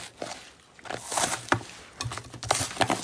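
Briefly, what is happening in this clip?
Hands pressing and squishing slime, making rapid sticky clicks, pops and crackles.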